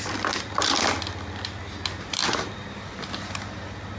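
Handling noise from a plastic toy blaster being gripped and moved: a few sharp clicks, then two brief rustling scrapes, about a second in and again near the middle.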